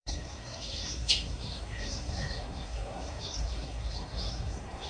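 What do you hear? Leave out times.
Barn swallows chirping faintly.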